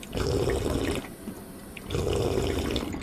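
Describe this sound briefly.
Underwater ambience.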